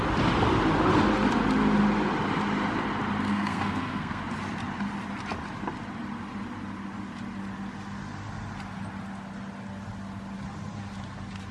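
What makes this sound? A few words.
vehicle engine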